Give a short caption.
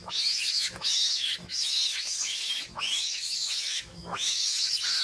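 Mongoose (garangan) calls from a hunting-lure recording.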